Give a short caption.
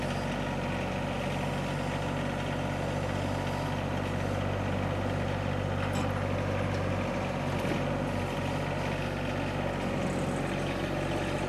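Diesel engine of a Kymron XH26D 3-ton mini excavator running steadily while the machine digs, with the boom and bucket being worked.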